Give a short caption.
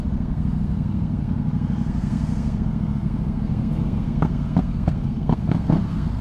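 KTM 790 Duke's parallel-twin engine with an aftermarket Arrow exhaust, running at low revs.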